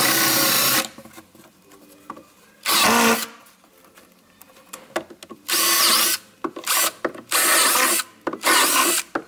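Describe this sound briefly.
Bosch GSR 10.8-2-Li cordless drill boring out old screw holes in a boat's laminate cockpit floor, running in separate bursts.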